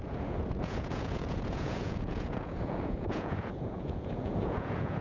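Freefall wind rushing over a body-mounted camera's microphone during a tandem skydive: a loud, steady blast of wind noise, with the hiss swelling about a second in and again past three seconds.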